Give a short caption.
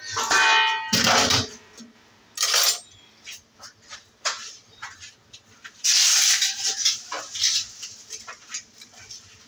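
Washing up at a kitchen sink: the tap runs in short spurts of splashing water.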